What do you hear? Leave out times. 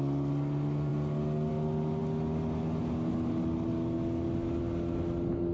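Tiller outboard motor on an aluminium jon boat throttling up to speed.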